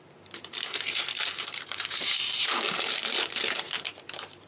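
Foil booster-pack wrapper crinkling as it is handled and torn open, loudest about halfway through.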